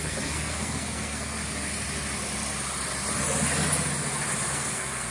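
Shantui wheel loader's diesel engine running under load as it pushes fill soil, a steady low drone that swells briefly about three and a half seconds in.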